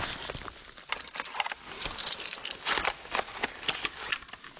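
Metallic clicking and jingling of brass rifle cartridges and a scoped bolt-action rifle being handled while loading. A quick run of small clinks comes about one to two and a half seconds in.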